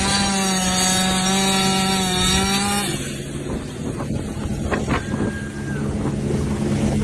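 Two-stroke chainsaw running at a steady high pitch while cutting, for about three seconds. It then eases off and runs rougher and quieter, with a few short sharp cracks.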